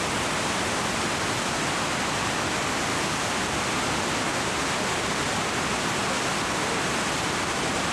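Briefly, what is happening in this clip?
Steady rushing of the Rhine Falls' water.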